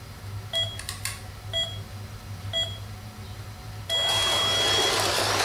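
Slot car race start countdown: short beeps about once a second, four in all, then a longer start tone about four seconds in. The 1/24-scale Carrera slot cars then run on the track, their motors and tyres making a loud, even noise, over a low steady electrical hum.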